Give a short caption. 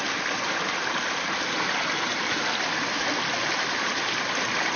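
A shallow, rocky mountain stream flowing over stones and small riffles, a steady, even rush of water.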